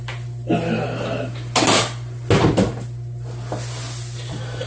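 Handling knocks on a workbench: one sharp knock about two seconds in, the loudest sound, then a shorter clatter about half a second later.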